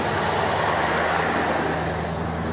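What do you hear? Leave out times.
Classic Scania V8 trucks running and driving past, with horns tooting among them.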